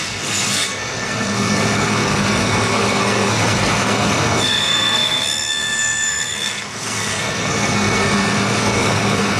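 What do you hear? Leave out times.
A woodworking power tool running and working into wood, a steady loud rasping noise with a motor whine, briefly easing off a few times.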